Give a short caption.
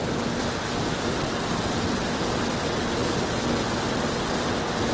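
Hotliner's electric motor and propeller running at full power with a steady whine over rushing air.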